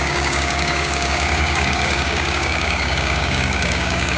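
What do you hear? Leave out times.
Small tractor engines running steadily as they pull ploughs through the soil, with the chatter of a crowd of voices throughout.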